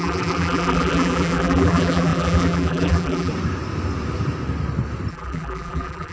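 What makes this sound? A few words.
truck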